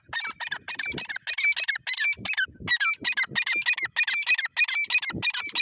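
Francolin (teetar) calling in a fast run of short, squeaky notes, about five a second, with a brief pause about two seconds in.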